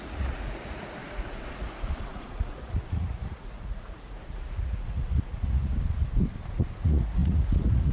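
Wind buffeting the microphone in irregular gusts, strongest in the second half.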